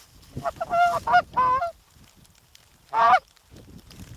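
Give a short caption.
Several Canada geese honking.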